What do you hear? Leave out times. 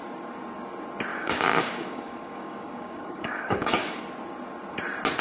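MIG welder (Lincoln Electric Power MIG 210) striking short tack welds on a steel door panel.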